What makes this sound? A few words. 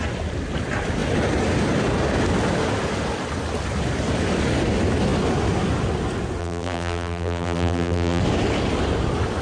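sea waves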